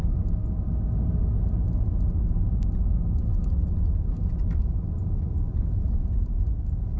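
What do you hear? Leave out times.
Steady low road rumble of a car driving, mostly tyre and engine noise.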